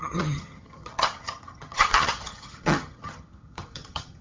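Handling noise as trading cards and card boxes are put down and moved around in a plastic bin: a run of sharp clicks and knocks with some rustling, loudest about two seconds in.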